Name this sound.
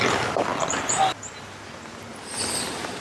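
inline skates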